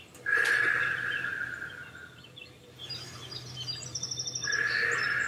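A woman blowing out hard through pursed lips, two long exhales about four seconds apart, each as she rises out of a squat. A short, rapid bird trill sounds between them.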